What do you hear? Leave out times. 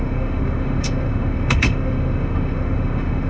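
Steady low hum of a BMW E90 3 Series idling, heard from inside the cabin, with several light clicks, some in quick pairs, from the iDrive controller knob as the menus are scrolled and selected.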